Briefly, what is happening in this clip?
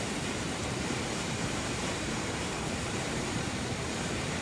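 Steady rush of muddy floodwater, broken by two short edits.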